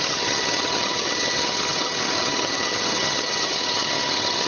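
WerkMaster Scarab handheld concrete grinder running at an even level, its 50-grit hybrid diamond tooling grinding a concrete floor, with a steady motor whine over a dense grinding hiss.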